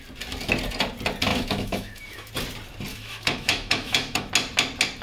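Rapid knocking and clattering as an old multi-pane metal window frame is worked loose from its brick wall opening. The knocks are irregular at first, then from about three seconds in settle into a steady run of about four a second.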